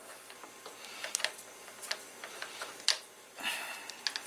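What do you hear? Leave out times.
Light, irregular clicks and taps of hands handling thin wire and a small plastic cord housing on a wooden bench while twisting wire ends together.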